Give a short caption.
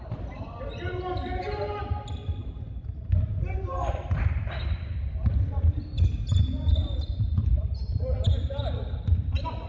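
A basketball bouncing on a hardwood gym floor during game play, with players' and onlookers' voices calling out indistinctly, echoing in the large gym.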